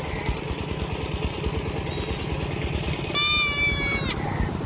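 A young lamb bleating: a faint short call about two seconds in, then a loud, high-pitched bleat lasting about a second. A steady low rumble runs underneath.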